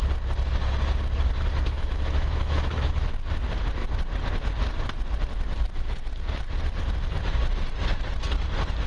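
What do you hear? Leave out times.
Land Rover 4x4 driving slowly over a rough gravel track, heard from inside the cab: a steady low engine drone mixed with tyre and suspension rumble.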